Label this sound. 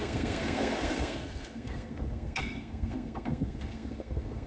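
drill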